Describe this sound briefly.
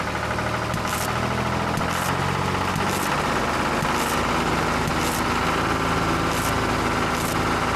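Small motor of a miniature tomato press running with a steady hum.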